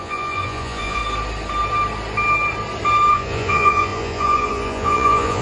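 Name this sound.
wheel loader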